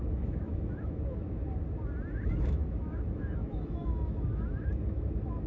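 Steady rumble of wind and road noise from a moving vehicle on the road, with faint voices in the background.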